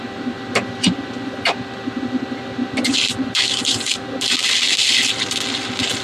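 Stick welding with a 3/32-inch Lincoln Excalibur 7018 electrode at 88 amps, tacking steel plate. A few sharp ticks come first. About three seconds in, the arc catches and crackles and sputters. It is loudest around the middle of the tack and keeps crackling more quietly.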